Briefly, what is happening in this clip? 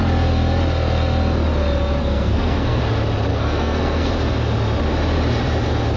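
ATV engine running steadily as the quad rides along, its note shifting slightly with the throttle, with wind on the microphone.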